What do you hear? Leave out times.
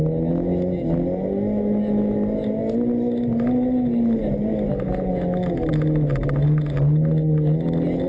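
Rally-prepared Honda Civic's B16B four-cylinder engine, heard from inside the cabin at full stage pace, its revs held high and rising and falling several times.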